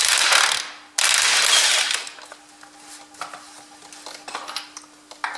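Cordless impact wrench hammering a bolt loose on a tractor's front axle support, in two bursts of about a second each, the second starting about a second in. Afterwards only faint clicks of the parts being handled over a low steady hum.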